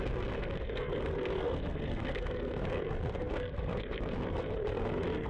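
Moving motorcycle in heavy rain: steady wind and wet-road noise on the microphone over the engine's drone, with scattered ticks.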